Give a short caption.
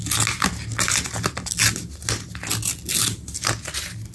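A sheet of green paper being handled and folded by hand.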